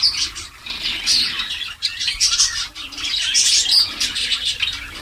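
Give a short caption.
A cage of white Java sparrows chirping.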